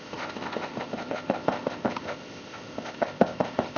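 Felt-tip marker dabbing quick short strokes on paper while colouring in: a run of light scratchy ticks, about five a second, with a short pause past the middle before a second run.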